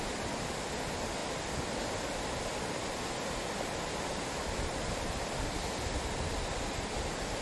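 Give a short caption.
Lidder River's shallow rapids rushing steadily over rocks and gravel, with a constant noise of churning water.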